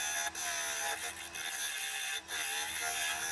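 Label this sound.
wood lathe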